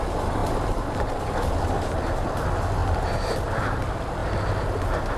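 Motorcycle running in a low gear with rattling and knocking as the bike jolts down a rough, rocky track.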